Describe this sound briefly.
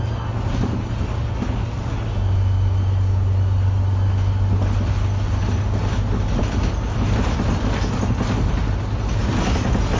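Cabin noise inside a moving MAN Lion's City bus.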